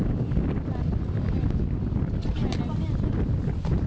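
Wind buffeting a camcorder microphone: a loud, steady, fluttering low rumble.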